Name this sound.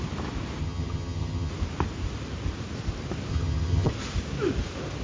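impacts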